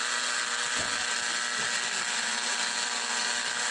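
Static from a small AA5 AC/DC AM radio's speaker: a steady hiss with faint hum tones in it, the sound of weak AM reception.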